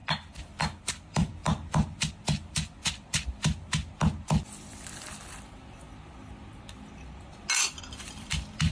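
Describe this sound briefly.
Stone pestle pounding fresh chilies and dried shrimp in a granite mortar.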